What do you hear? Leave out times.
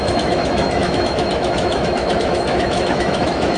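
EWS Class 67 diesel locomotive's two-stroke V12 engine idling with a steady, rapid chatter.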